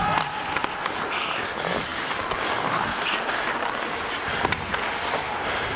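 Ice hockey skates scraping and gliding on the rink with a steady hiss, broken by several sharp clicks of sticks and puck.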